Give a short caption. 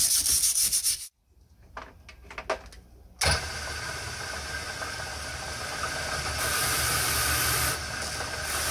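Stiff plastic brush scrubbing rusty cast-metal clay-pigeon trap parts in a tray of cleaning liquid, in rapid scratchy strokes.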